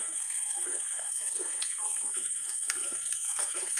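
A spoon stirring thick, wet pickle paste in a steel pan: irregular soft squelching with a few light clicks of the spoon against the metal, over a steady high-pitched background hum.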